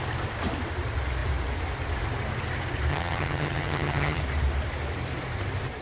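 Off-road 4x4 engine running at low revs, swelling twice around three and four-and-a-half seconds in, under a steady hiss.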